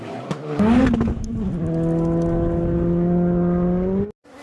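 Rally car engine held at high revs, a loud steady note whose pitch creeps slightly upward before cutting off abruptly near the end. A shorter burst of engine and road noise comes before it.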